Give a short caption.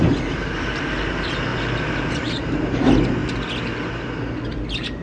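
Small cage birds chirping in short, sharp calls scattered through.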